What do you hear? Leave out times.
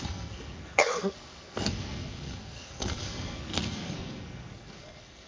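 A karate team performing a kata in unison: a series of sharp snaps and thuds from gi sleeves and bare feet stamping on the mat with each technique.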